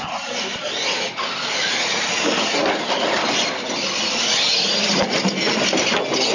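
Two electric RC monster trucks of the Tamiya Clod Buster type racing over a hard floor: a steady whine and rattle of motors and gearboxes with tyre noise, and a few sharp knocks as they go over the ramps.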